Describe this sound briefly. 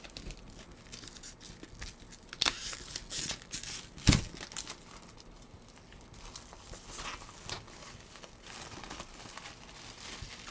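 Clear plastic shrink wrap being torn and crumpled off a cardboard box.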